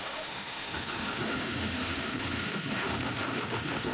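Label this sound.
hole saw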